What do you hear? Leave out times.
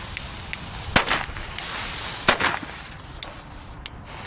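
Nico China Cracker firecrackers going off one after another: about twenty sharp cracks at uneven intervals, four of them much louder than the rest.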